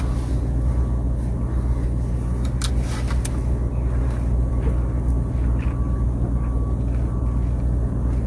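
A steady low hum, with a sharp knock right at the start and a few fainter clicks later on.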